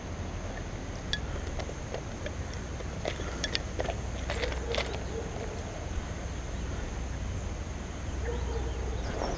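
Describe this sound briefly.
Insects droning outdoors.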